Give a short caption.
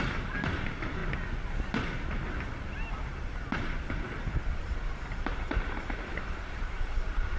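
Aerial fireworks shells bursting overhead: about a dozen sharp bangs and pops at irregular intervals, some close together in pairs.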